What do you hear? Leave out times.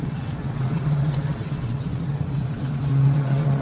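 600-grit wet sandpaper rubbed by hand back and forth over a plastic car headlight lens: a steady swishing rasp as the paper cuts away the hazy, dirty surface layer. A low steady hum runs underneath.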